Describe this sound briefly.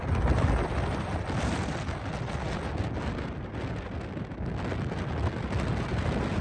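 Wind rushing over the microphone mixed with road noise from a moving vehicle: a steady, dense rushing hiss over a low rumble.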